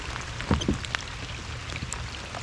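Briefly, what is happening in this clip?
Steady heavy rain falling on lake water.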